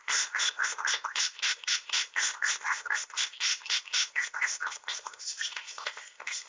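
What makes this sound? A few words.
spray bottle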